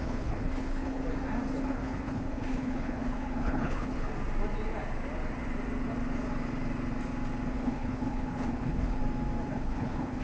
Exeter, Outside Halifax Bank, High Street